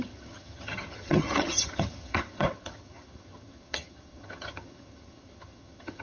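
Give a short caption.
Hard plastic packaging tray and an IPL hair-removal handset with its clip-on filter attachments being handled and unpacked.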